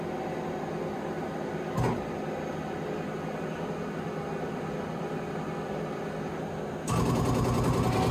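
Steady hum of running machine-shop machinery, with several steady tones, one brief knock about one and a half seconds in, and a louder, rougher machine noise starting abruptly about six and a half seconds in.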